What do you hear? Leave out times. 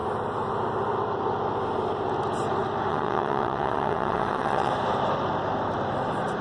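EMD SW1500 diesel switcher locomotive's 12-cylinder 645 engine working in notch 8 at full throttle, pulling hard under load, its steady drone growing louder as the locomotive approaches.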